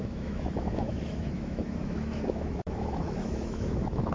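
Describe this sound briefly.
Engine of a moving road vehicle running steadily, with wind rushing over the microphone.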